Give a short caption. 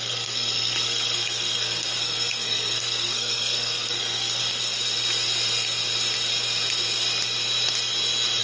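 Homemade spark-erosion (EDM) machine at work.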